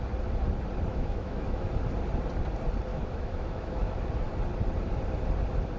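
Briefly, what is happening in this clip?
Steady low engine and road rumble inside the cabin of a 2013 Daihatsu Move Custom RS kei car in slow traffic.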